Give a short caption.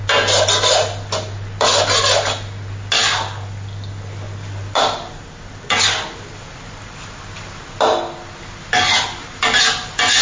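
Metal spatula scraping and tossing rice vermicelli around a wok, in irregular clusters of quick scraping strokes with short pauses between.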